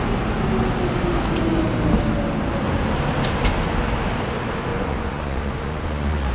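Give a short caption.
Street traffic: engines of passing motor vehicles running steadily.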